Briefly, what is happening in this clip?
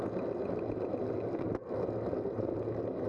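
Wind rushing over the microphone of a bike-mounted Garmin VIRB action camera at road-cycling speed, mixed with tyre noise on the asphalt.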